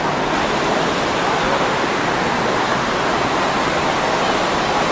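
Ocean surf washing onto a sandy beach, a steady even rush of noise.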